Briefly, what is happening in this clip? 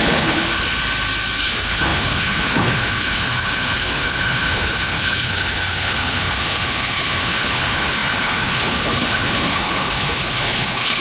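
Baldwin-built 2-6-6-2 Mallet steam locomotive standing under steam.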